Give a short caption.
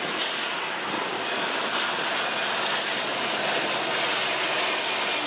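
Double-stack intermodal well cars of a long freight train rolling past: a continuous rumble of steel wheels on rail.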